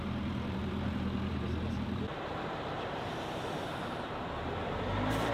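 Old heavy truck engines: one running at a steady note that breaks off abruptly about two seconds in, then truck engine noise that swells louder near the end as a truck works past.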